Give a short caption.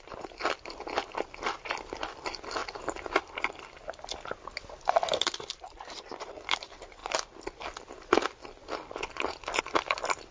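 Close-miked crunching and chewing of a crunchy hard-shell taco: a steady crackle of chewing with a few louder crunches spread through.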